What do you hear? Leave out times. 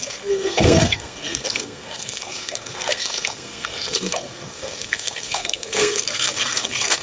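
Red sand-cement being crumbled and squeezed by hand in a bowl of water: wet crackling, squelching and splashing.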